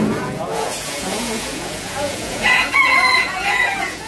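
A long, high-pitched call held steady for over a second, starting near the end, with faint voices in the first second.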